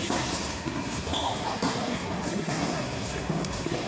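Tennis balls bouncing and being struck by rackets in a large indoor tennis hall: a scattered series of short knocks, with voices in the background.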